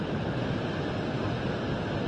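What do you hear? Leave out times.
River in flash flood: a fast, muddy torrent rushing and churning in one steady, unbroken rush.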